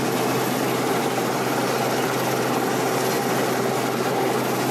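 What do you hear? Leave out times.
RAF Westland Sea King search-and-rescue helicopter hovering close by: a loud, steady drone of its turbine engines and rotors, with a thin high whine above it.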